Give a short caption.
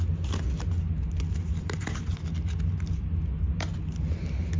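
Clear plastic blister pack of a memory card being pried and bent open by hand, giving a few sharp, scattered clicks and crackles over a low steady hum.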